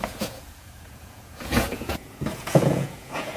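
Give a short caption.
Scattered knocks, clicks and rustles of a laptop charger cable being handled and its MagSafe connector plugged into a MacBook.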